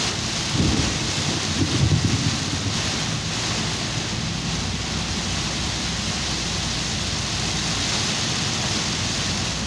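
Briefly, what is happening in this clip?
Heavy rain drumming on a car's roof and windshield, heard from inside the cabin as a steady loud hiss.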